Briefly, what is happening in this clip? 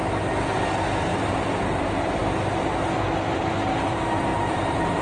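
Large sawmill band saw and its machinery running steadily without cutting, a continuous even mechanical noise with a faint steady whine.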